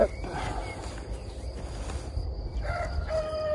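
A rooster crowing near the end: one long held call that drops in pitch as it fades.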